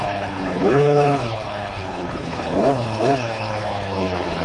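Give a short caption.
50cc dirt bike engine revving up and dropping back again and again as the throttle is opened and closed.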